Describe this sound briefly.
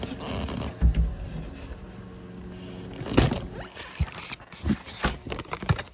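A plywood subfloor sheet being laid and stepped on in a van: scrapes and a few knocks on the wood.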